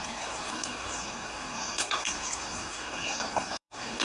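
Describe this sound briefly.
Metal kitchen tongs clicking and tapping as slices of roast pork belly are laid on a noodle salad.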